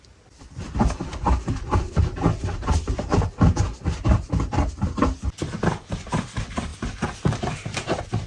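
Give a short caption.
Bread dough being kneaded by hand in a wooden trough.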